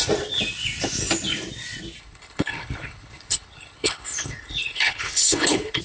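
Chopsticks and bowls clinking while eating, with a few sharp clicks in the second half, over birds chirping in the background.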